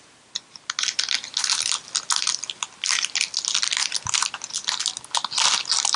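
Foil wrapper of a Pokémon TCG Evolutions booster pack torn open and crinkling in the hands. A short tear at the start, then almost continuous crackling and rustling from about half a second in.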